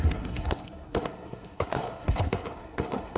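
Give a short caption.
Aerial fireworks going off.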